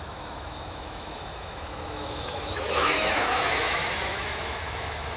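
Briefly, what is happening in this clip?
Arrows Hobby Marlin 64 mm electric ducted fan jet model flying past.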